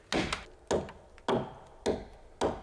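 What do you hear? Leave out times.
A hatchet striking, fixing wooden roof battens onto the rafters of a timber-frame roof.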